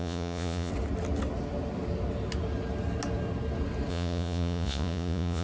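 Handling of cheese slices and a disposable aluminium foil pan: three sharp clicks, the loudest just past halfway, over a steady low hum.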